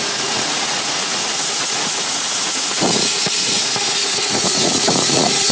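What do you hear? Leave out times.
Angle grinder with a flap disc running and sanding paint and rust off a sheet-metal casing.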